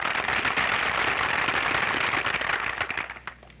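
Audience applauding for about three seconds, then dying away.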